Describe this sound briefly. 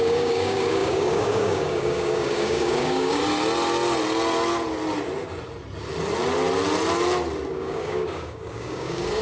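Several demolition-derby pickup trucks' engines revving up and down over one another as they drive and ram on the track.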